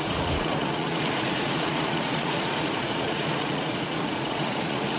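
A steady hiss of sea and wind with a boat's engine running low and even underneath.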